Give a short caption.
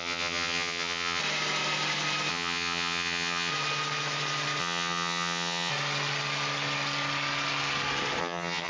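Bell 47 helicopter flying low overhead, its piston engine and rotor running steadily, the pitch slowly sweeping as it passes.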